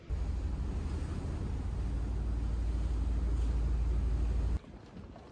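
Strong wind buffeting the microphone: a loud, low rumble that starts suddenly just after the start and cuts off abruptly near five seconds, followed by quieter outdoor background noise.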